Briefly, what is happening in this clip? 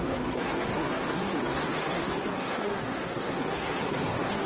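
Surf breaking and washing over shoreline rocks: a steady, loud rush of waves.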